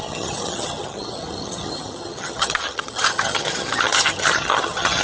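A hard digging tool scraping and crunching through soil and roots in a tree pot, in irregular strokes from about halfway through.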